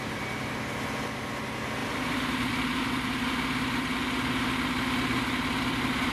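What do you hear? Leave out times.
Fire engine idling steadily.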